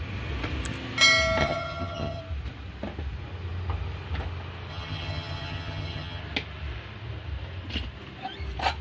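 A single bright ring starts suddenly about half a second in and dies away over about a second. A few sharp clinks follow near the end, over a steady low rumble.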